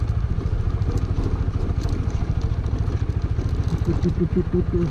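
TVS Apache single-cylinder motorcycle engine running steadily in rapid low pulses while the bike is ridden over a loose dirt and gravel track.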